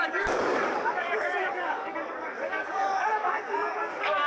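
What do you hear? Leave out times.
A crowd of men shouting.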